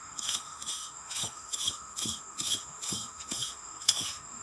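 A small hand digging tool chopping and scraping into soil, about two to three strokes a second, as a metal detector target is dug out.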